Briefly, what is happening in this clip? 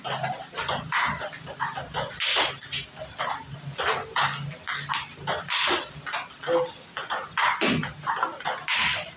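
Table tennis multiball drill: plastic balls being fed with a paddle, bouncing on the table and struck back with forehand topspin and smash strokes, a rapid string of sharp ball clicks.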